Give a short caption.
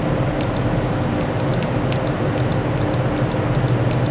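Computer mouse button clicked repeatedly: a series of sharp clicks, many in close press-and-release pairs, over a steady low hum.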